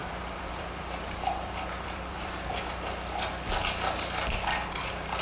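Dancers' feet tapping and scuffing on a stage floor: scattered, irregular light taps that grow busier about one and a half seconds in, over a low steady hum.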